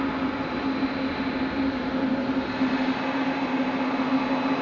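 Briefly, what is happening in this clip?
Boeing 777 twin turbofan engines running with a steady hum and rushing noise.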